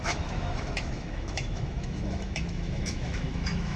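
Steel ladle and spoons clinking against a steel curry pot and plates in sharp, irregular clicks, over a steady low rumble of street traffic.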